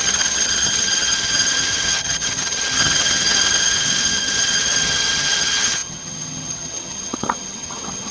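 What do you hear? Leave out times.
Homemade negative ion generator giving a steady high-pitched whine.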